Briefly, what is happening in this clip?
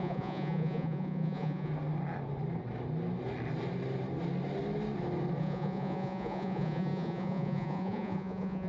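Several banger racing cars' engines running and revving together, their notes rising and falling over one another, with scattered sharp knocks of cars hitting one another.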